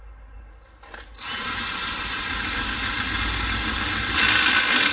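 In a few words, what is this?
power drill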